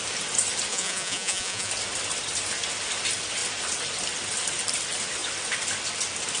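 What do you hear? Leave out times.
Steady rain falling on leaves and wet concrete steps, many small drop hits over an even hiss.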